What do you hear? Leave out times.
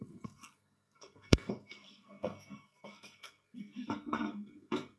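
Scattered small knocks and clicks of handling in a kitchen.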